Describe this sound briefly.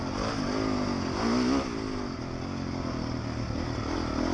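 Honda motocross bike's engine under hard racing throttle, its pitch climbing and dropping over and over as the throttle is opened and shut and gears change.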